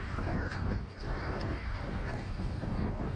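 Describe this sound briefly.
Strong wind buffeting the microphone in a steady low rumble, over choppy sea water washing along the boat's side.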